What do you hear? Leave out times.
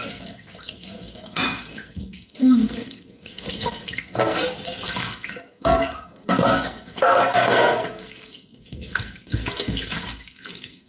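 Tap water running into a steel pot in a stainless steel sink while raw chicken pieces are rubbed and rinsed by hand, with uneven splashing that swells and falls in bursts.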